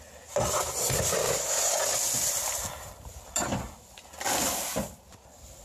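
Dry feed grain poured from a metal scoop into a rubber feed bucket: a rushing patter of grain, a long pour then a shorter second one, with a single sharp knock between them.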